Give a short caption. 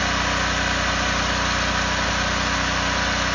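Westinghouse WGEN12000DF dual-fuel portable generator engine starting on natural gas.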